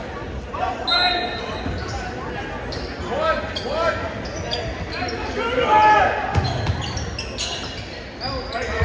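Gym sounds during a basketball game: a basketball bouncing on the hardwood floor, sneakers squeaking, and players' and spectators' voices, all echoing in the large hall.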